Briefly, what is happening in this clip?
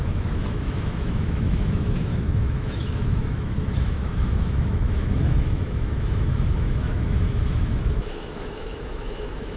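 Wind buffeting the handlebar camera's microphone and road rush while a bicycle is ridden along town streets.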